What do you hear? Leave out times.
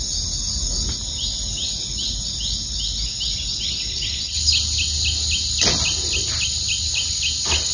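Steady high-pitched chorus of forest insects buzzing and trilling.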